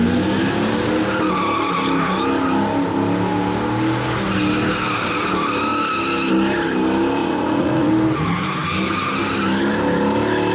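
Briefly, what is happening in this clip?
Car doing donuts.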